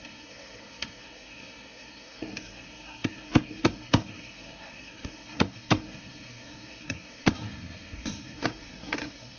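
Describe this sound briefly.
Hammer striking a steel pin punch to drive a pin out of a PCC streetcar brush holder.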